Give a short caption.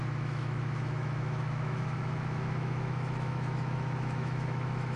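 International service truck towing a loaded lowboy trailer.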